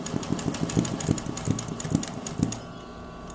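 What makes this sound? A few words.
sewing machine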